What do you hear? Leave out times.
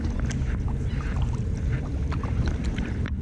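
Kayak paddle strokes: the blade dipping in and water splashing and dripping in irregular small splashes, over a steady low hum.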